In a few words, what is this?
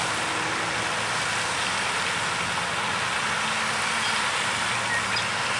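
red-winged blackbird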